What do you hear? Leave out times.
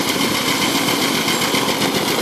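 Live steam miniature locomotive, a model of ET&WNC #12, running steadily along the track: a fast, even exhaust beat mixed with wheel noise on the rails.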